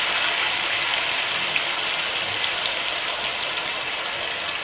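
Freshly added onion, garlic and green-chili paste sizzling in hot oil in a nonstick pan while a wooden spatula stirs it; a steady hiss that slowly eases.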